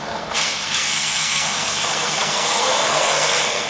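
Toy remote-control car driving across a tile floor, its small electric motor and gears giving a steady hissing whir. The whir drops out briefly about half a second in and stops just before the end.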